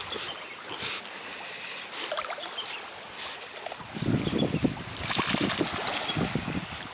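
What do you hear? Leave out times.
Sea water splashing and sloshing close to the microphone as dogs paddle by.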